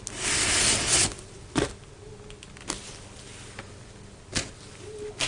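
Gloved hands on a cardboard box: a brushing, rubbing sound across the cardboard about half a second in, then a few separate sharp taps and clicks as plastic knife sheaths are set down on the box.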